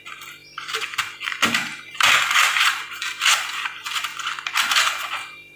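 Freezer frost being squeezed and crumbled by fingers, crunching and crackling in a run of short bursts.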